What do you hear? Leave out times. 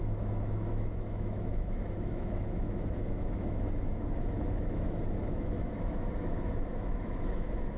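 Steady road and engine noise of a car driving on a motorway, heard from inside the cabin.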